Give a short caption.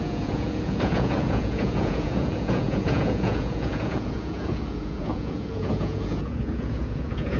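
Heavy machinery running steadily.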